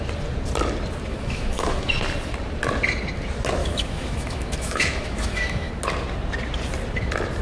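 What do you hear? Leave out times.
Pickleball rally.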